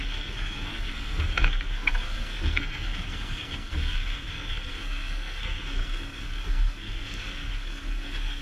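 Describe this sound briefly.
Steady wind and water noise aboard a sailboat heeling under sail in choppy water, with a low rumble of wind buffeting on the microphone.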